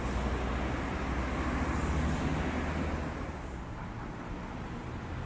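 Street traffic noise: a steady low rumble with hiss, swelling briefly about three seconds in.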